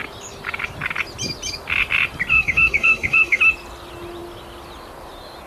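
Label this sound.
frog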